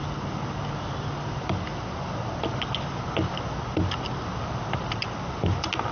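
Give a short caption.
Peacock pecking shelled peanuts off the ground close by, its beak striking in irregular, sharp taps.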